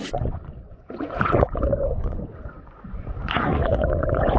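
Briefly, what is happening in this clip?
Wind and water hiss over the open deck.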